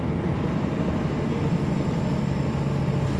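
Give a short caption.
A NABI transit bus's Caterpillar C13 ACERT diesel heard from the rear seat, with its radiator fans running.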